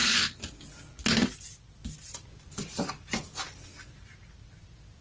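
Snail adhesive tape runner drawn along the edge of a cardstock layer with a short rasping hiss. About a second later there is one sharp click, the loudest sound, followed by a few soft taps and paper rustles as the layer is pressed into place on the card.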